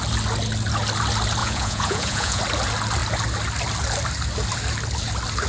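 Water let into a sea-crab pond, flowing in and churning the pond surface with a steady trickling rush. A faint low hum runs underneath.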